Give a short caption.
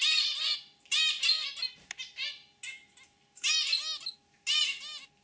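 Zebra finches calling: a fast run of short repeated calls.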